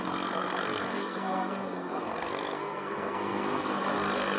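Formula Student race car's engine running steadily as the car is driven through a cone course.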